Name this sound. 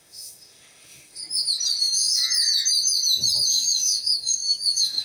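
bird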